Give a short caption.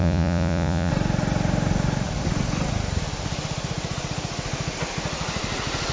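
Motorcycle engine running while riding along a road, with a fast, even pulsing beat.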